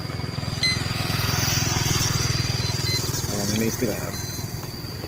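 Small underbone motorcycle riding past close by, its single-cylinder engine running with a steady low putter that grows louder to a peak about one and a half seconds in and then fades away.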